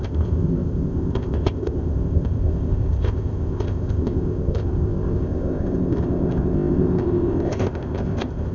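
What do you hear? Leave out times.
Car driving, heard from inside the cabin: steady engine hum and tyre noise, the engine pitch rising and stepping as the car speeds up and changes speed. A few sharp knocks break through.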